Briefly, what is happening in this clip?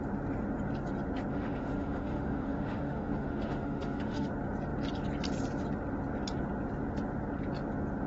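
Close chewing and biting of soft pretzel twists dipped in cheese sauce, with scattered small mouth clicks, over a steady low hum.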